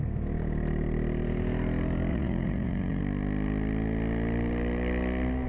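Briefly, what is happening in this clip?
Aprilia SX 125's single-cylinder four-stroke engine through an Arrow Thunder slip-on with dB-killer and Arrow racing header, pulling under load. Its pitch climbs and drops sharply several times at upshifts.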